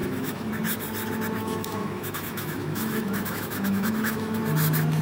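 Pen writing on paper: faint, irregular scratching of handwritten strokes.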